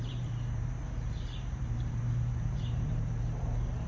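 A steady low hum runs throughout, with a few faint, short, high chirps scattered through it.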